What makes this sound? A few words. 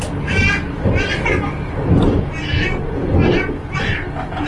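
train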